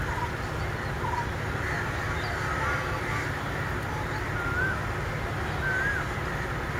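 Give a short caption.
Steady low rumble of a standing diesel passenger train.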